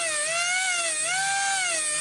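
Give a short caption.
Small air die grinder with a grinding stone sharpening the teeth of a band sawmill blade.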